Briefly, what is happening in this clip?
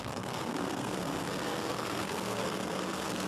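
Crate Sportsman dirt-track race car's V8 engine running hard at race speed, heard from inside the cockpit over a dense rush of noise.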